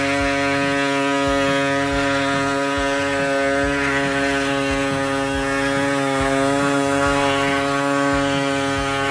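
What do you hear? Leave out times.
Pneumatic saber saw (air-powered reciprocating saw) running steadily with an even buzzing pitch as it trims a plastic grille bracket.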